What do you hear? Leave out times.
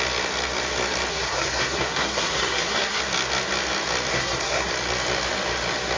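Compact tractor engine running steadily under load, driving a rear-mounted snow blower that is clearing and throwing snow; the sound grows gradually louder as the machine approaches.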